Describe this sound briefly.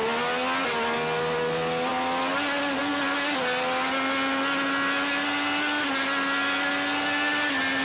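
IndyCar's Honda 2.2-litre twin-turbo V6 at racing speed, heard from the cockpit.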